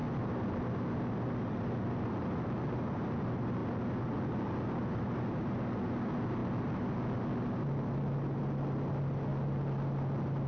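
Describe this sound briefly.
Steady road and engine noise inside a vehicle cruising at motorway speed: tyre and wind rush over a low engine drone.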